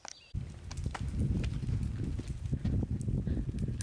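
Footsteps and a pushchair's wheels rolling over asphalt while it is pushed uphill: a low rumble with many small knocks and rattles that starts suddenly about half a second in.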